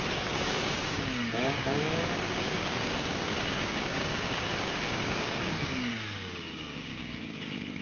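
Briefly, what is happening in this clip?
Freshly rebuilt Honda UMK40 two-stroke brush cutter engine idling.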